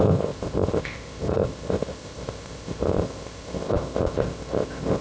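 A faint, distant voice, a student answering from the audience of a lecture hall in short, separated syllables, muffled and far from the microphone.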